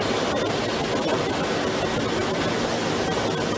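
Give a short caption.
DAMA GMDC-3100 CNC drilling and plasma-cutting machine running with a loud, steady rushing noise over a low hum.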